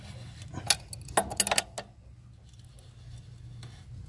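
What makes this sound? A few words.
wrench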